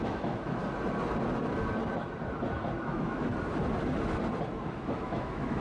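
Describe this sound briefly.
New York City R68A subway train pulling into a station, its wheels and motors rumbling with some clickety-clack over the rail joints.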